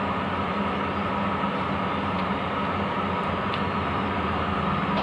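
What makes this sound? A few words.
hum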